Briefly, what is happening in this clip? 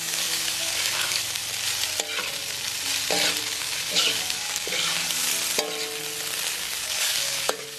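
Fried rice sizzling in a large metal wok while a metal spatula stirs and turns it, scraping and clacking against the wok many times over the steady hiss of the frying.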